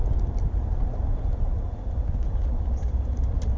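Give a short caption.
Steady low rumble, with faint scattered ticks and short high chirps above it.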